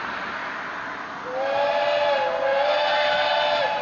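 Narrow-gauge steam locomotive sounding its chime whistle, several notes together, starting about one and a half seconds in and held for over two seconds with a slight dip partway through.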